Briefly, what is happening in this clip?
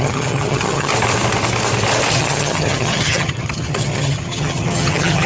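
Motorcycle engine running with a steady low, rapidly pulsing rumble.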